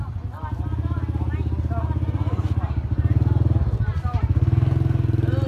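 A small engine running steadily at a low, even speed with a fast, regular pulse, over faint voices.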